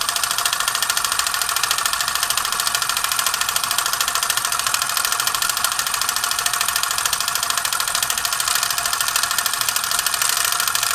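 Film projector running: a fast, even mechanical clicking with a light hiss, steady throughout.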